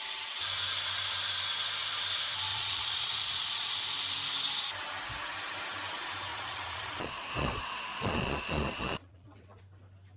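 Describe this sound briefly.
Handheld power tools working a large block of ice: a small rotary tool's cutting disc grinding into the ice and an electric drill boring into it. The sound comes in several stretches that change abruptly from one to the next.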